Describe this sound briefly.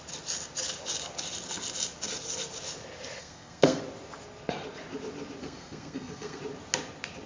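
Paintbrush scrubbing the needle bar and presser-foot mechanism of an antique sewing machine in quick strokes of bristles on metal, clearing old, dried oil.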